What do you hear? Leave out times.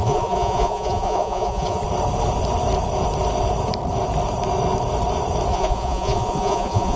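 Wind rumbling on the microphone of a camera mounted on a road bike rolling at speed down a wet road, with tyre and road noise and a steady hum that holds one pitch throughout.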